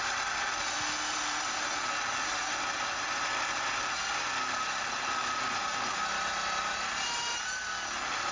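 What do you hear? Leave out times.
Hilti SCM 22-A cordless metal-cutting circular saw running under load, cutting through 32 mm steel rebar: a steady, even sawing noise with a few thin high tones.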